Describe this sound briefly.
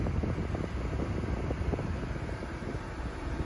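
Air buffeting the microphone.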